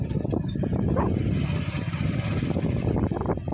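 A two-wheeler being ridden: a steady low rumble of engine and road noise.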